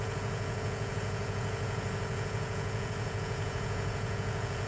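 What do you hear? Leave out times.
Komatsu PC75UU mini excavator's four-cylinder diesel engine running steadily while the boom and arm are worked.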